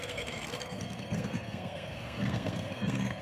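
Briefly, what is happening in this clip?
Electric hand mixer running steadily, its wire beaters whipping egg whites into meringue in a glass bowl, with uneven low knocks of the beaters. The meringue is still too soft, not yet at soft peaks.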